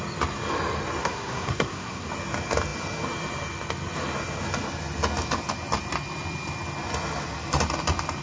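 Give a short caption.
Henry cordless vacuum cleaner running steadily with a faint high whine, its crevice tool sucking up foil confetti that clatters and ticks up the tube in irregular flurries.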